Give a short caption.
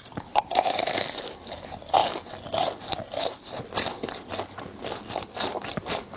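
Close-miked chewing and crunching of crisp, sugar-coated filled churros.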